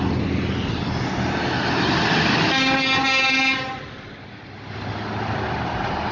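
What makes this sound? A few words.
truck horn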